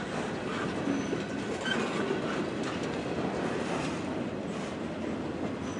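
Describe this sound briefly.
Freight train of loaded flatcars rolling steadily past, steel wheels clattering over the rail joints, with brief high wheel squeals now and then.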